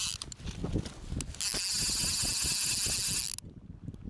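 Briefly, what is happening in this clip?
Baitcasting reel on a catfish rod in a rod holder, its clicker ratcheting in three spurts.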